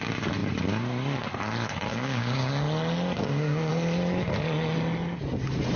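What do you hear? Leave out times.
Toyota Celica rally car's engine revving hard again and again, each rev rising in pitch, with tyres skidding and spinning as the car, run off the road onto the grass, fights to get going.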